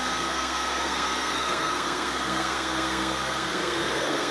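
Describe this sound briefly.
Dyson V11 cordless stick vacuum running with its High Torque cleaner head: a steady motor whine over the rush of suction.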